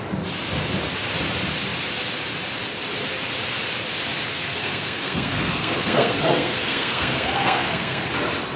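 Body-shop assembly line noise from industrial robots at a van welding station: a long, steady hiss starts suddenly just under half a second in and cuts off about a second before the end, with irregular machine clatter underneath.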